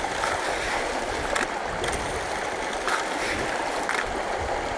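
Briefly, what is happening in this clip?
Steady rush of a shallow stream, with a scattering of short clicks and rattles of gravel as a hand scoop digs into a bucket of river gravel and tips it onto a small drop-riffle sluice set in the water.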